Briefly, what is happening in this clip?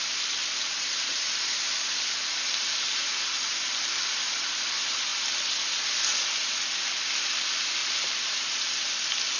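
Ribeye steaks sizzling steadily on the ceramic nonstick plate of an Oster reversible electric grill, a constant frying hiss with faint scattered ticks.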